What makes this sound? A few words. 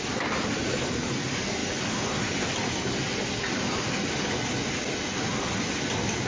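printing machine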